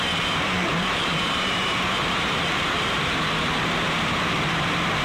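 Small camera drone's motors and propellers whirring loudly and steadily through its own onboard microphone, with a low hum that wavers in pitch as the motor speeds change and a faint high whine near the start.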